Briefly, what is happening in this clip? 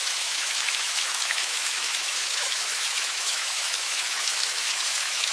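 Many maggots crawling through sawdust, heard as a steady, fine crackling hiss made of many tiny ticks.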